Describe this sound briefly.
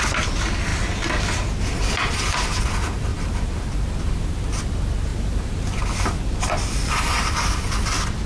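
A sheet of white paper being folded and creased by hand: rustling, sliding and scraping in short spells.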